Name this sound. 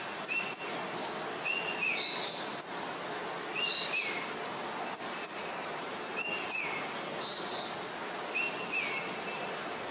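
bird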